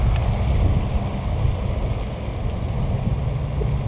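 Wind buffeting the microphone, a steady low rumble with a hiss above it.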